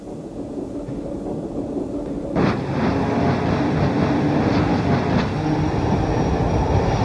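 High-speed train running at speed: a rumble that builds for about three seconds, then a sudden loud rush as it sweeps past, holding steady with a thin high whine on top.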